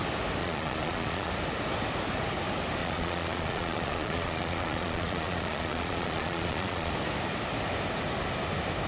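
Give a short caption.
A small creek cascading over mossy boulders in a steady, even rush of water.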